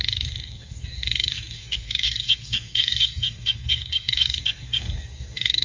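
Frogs calling at night: short, high, pulsed calls repeating about once a second, with a faster run of rapid clicking pulses in the middle.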